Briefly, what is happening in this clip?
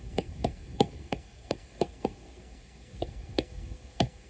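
Apple Pencil tip tapping and stroking on an iPad's glass screen.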